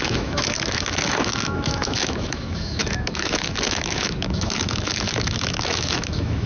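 Thin plastic packaging crinkling and rustling in a run of sharp crackles as bagged glasses cases are handled, dying away about six seconds in.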